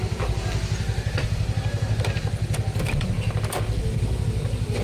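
An engine idling with a low, steady pulse, with several sharp clicks and knocks over it.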